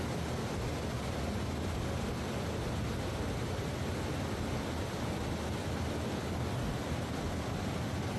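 Underground waterfall rushing and splashing over limestone rock inside a cave, a steady, unbroken roar of falling water.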